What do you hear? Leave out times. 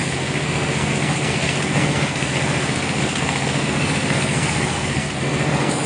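Band sawmill running, its band blade sawing lengthwise through a log as the carriage feeds it. The machine noise is loud and continuous.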